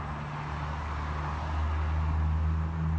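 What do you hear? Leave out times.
Road traffic noise.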